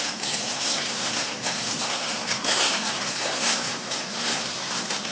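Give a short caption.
Plastic wrapping crinkling and rustling as a lathe chuck is worked out of it by hand.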